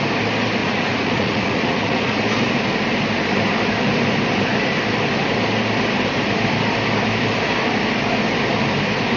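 Steady hum and hiss of air conditioning, even throughout, with no distinct knocks or clanks.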